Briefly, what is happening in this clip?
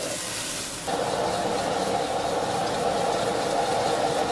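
Food frying with a steady sizzle and hiss.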